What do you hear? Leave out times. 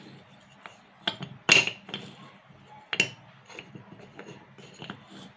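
Small teak wood strips clacking against each other and the stone floor as hands slide and push them together: a string of sharp separate knocks.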